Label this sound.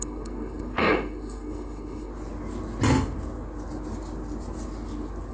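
cutting board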